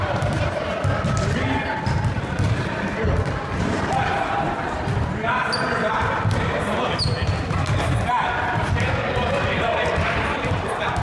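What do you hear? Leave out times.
Irregular thuds of balls bouncing on a wooden sports-hall floor, echoing in the big room, under the chatter of many voices.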